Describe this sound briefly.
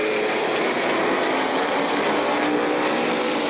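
Modified stock cars' V8 engines running around the oval, the engine note rising and falling again and again as the cars pass by.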